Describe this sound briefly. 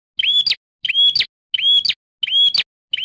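Prinia (prenjak) calling.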